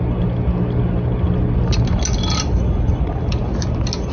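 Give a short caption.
Hardware House Palladium ceiling fan running with a steady low motor hum.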